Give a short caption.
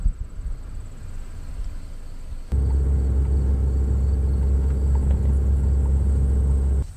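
A car driving along a narrow paved road.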